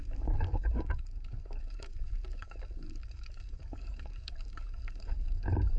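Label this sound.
water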